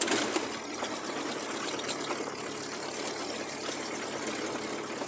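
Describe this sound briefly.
Jeep engine running as it drives over a sandy desert track, heard from inside the cab.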